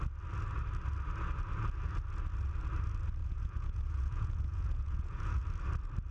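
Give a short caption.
Wind buffeting the microphone of a bike-mounted action camera on a fast road descent: a loud, steady, deep rumble with the hiss of the bicycle's tyres rolling on asphalt.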